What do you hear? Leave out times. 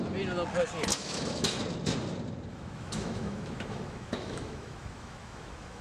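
Stunt scooter riding on a concrete skatepark: wheels rumbling over the concrete.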